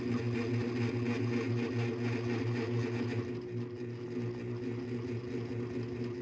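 Sit-down quilting machine sewing continuously, its motor and needle giving a steady hum; it is a little quieter in the second half.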